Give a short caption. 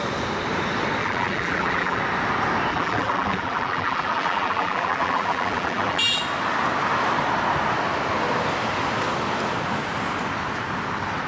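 Road noise from a car driving along a city road.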